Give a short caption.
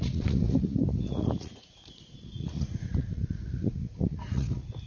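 Rotting wooden boards being moved about on soil: scraping and rustling with a few sharp wooden knocks, the loudest a quick pair late on, over rumbling handling noise on the microphone.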